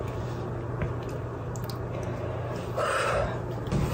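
A short, breathy exhale about three seconds in, a reaction to the heat of a spicy immune shot, over quiet room tone. A light knock follows about a second later.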